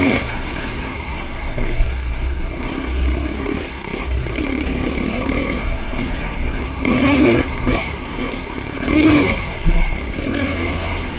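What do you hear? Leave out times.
Honda CRF450X dirt bike's four-stroke single-cylinder engine riding trail, its revs rising and falling over and over as the throttle is worked, with several louder bursts of throttle.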